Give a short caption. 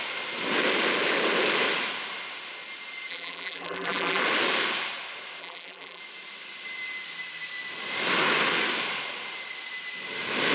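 GE J79 turbojet running loud and steady with a high compressor whine over the roar, just above flight idle.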